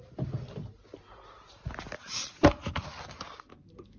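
Handling noise from items on a wooden perfume-bottle shelf: scattered knocks and clicks, with a short hiss and then a sharp knock about two and a half seconds in.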